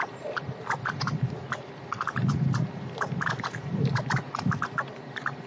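A flock of blackbirds at a seed feeder making short, squeaky chirps and clicks that sound like computer noises, scattered irregularly. Under them are soft pecking and shuffling sounds from the birds feeding.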